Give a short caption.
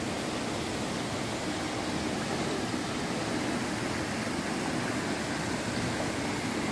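Waterfall and mountain stream rushing over rocks: a steady, unbroken roar of falling and cascading water.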